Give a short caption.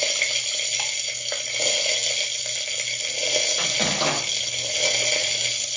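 Wire whisk beating an egg in a glass bowl: quick, even clicks of metal on glass.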